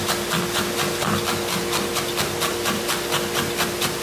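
Felting needle stabbing repeatedly into wool, a steady run of faint soft ticks at about five pokes a second.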